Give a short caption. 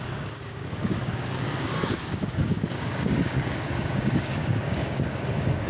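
Motorcycle engine running steadily as the bike rides along, a constant low hum, with irregular wind buffeting on the microphone.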